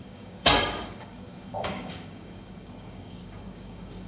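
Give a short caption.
A kitchen knife cutting down through unbaked baklava and knocking against the bottom of a round aluminium baking tray.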